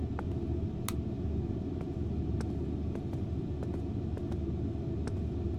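Low, steady rumbling drone with scattered faint clicks and one sharper click. Near the end comes a brief clank with a short metallic ring.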